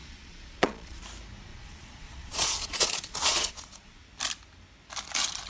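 Costume jewellery being sifted by hand in a jewellery box: bead necklaces and chains rattling and clinking in several short bursts, with one sharp click about half a second in.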